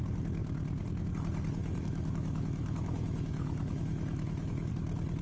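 Outboard motor running steadily at slow trolling speed.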